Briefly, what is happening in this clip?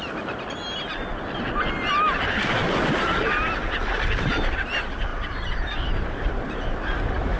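Birds calling many times in short calls over a steady rush of water and a low rumble, from a large ship's bow wave.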